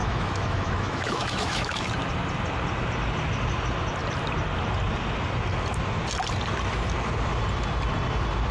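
Water splashing briefly twice, at about a second in and again near the middle, as a freshly caught fish is held in the stream's surface and released by hand, over a steady low background rumble.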